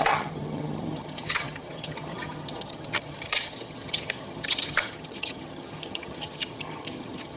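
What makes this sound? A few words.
plastic container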